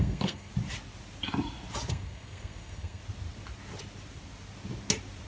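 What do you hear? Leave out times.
A long stuffed fabric braid tube being handled, looped and set down on a cutting mat.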